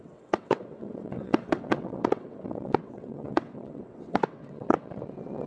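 Aerial fireworks display: a rapid, irregular series of sharp shell bursts, about two a second, with a continuous low rumble of further bursts between them.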